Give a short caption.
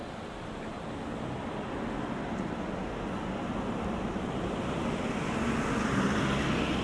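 Street traffic noise.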